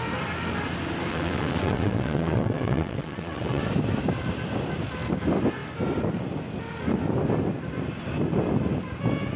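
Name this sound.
bus horn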